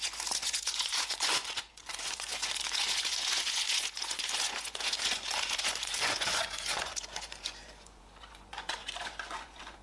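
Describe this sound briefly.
Gold foil wrapper crinkling and tearing as it is peeled off a large chocolate ball.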